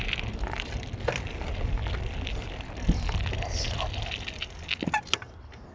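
Knobby mountain-bike tyre rolling over rough, gravelly tarmac: a steady crunching rumble with scattered clicks and rattles from the bike, and a few short squeaks near the end.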